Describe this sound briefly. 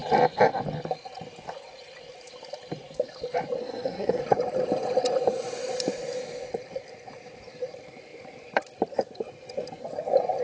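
Scuba diver's regulator breathing underwater.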